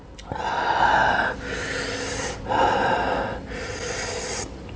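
A man breathing hard through his mouth, about four long breaths in and out, roughly one a second, drawing air over a mouth burning from an extremely hot chili chip.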